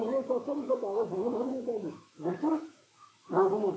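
A man speaking Urdu in phrases, with two short pauses before the last phrase.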